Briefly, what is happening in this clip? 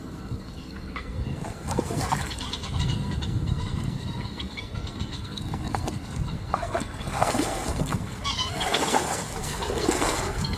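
Rubber boots wading and splashing through a flooded rice paddy, step after step, with short bird calls repeated over the splashing.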